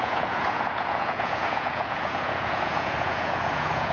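Boeing 777-300ER's twin GE90 jet engines running at low taxi thrust: a steady, loud roar with no breaks.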